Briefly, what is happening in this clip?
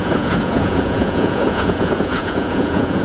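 Passenger train hauled by a CFR 060-DA diesel-electric locomotive running at speed, heard from an open coach window: steady rumble and clatter of the coach wheels on the rails.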